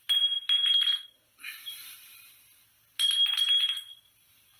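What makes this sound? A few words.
clinking objects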